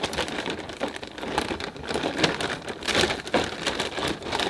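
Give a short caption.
A hand rummages through a plastic bag of watercolour paint tubes: crinkling plastic with many small clicks, broken by a few short pauses.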